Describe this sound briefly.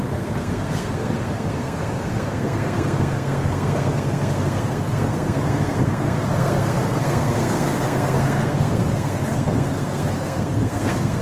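Engine and road noise from inside a moving vehicle, with a steady low hum and the engine note slowly rising and falling.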